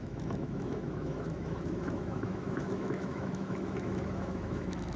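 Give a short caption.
Small ride-on 7 1/4-inch gauge train rolling along the track: a steady low hum under wheel and car rattle.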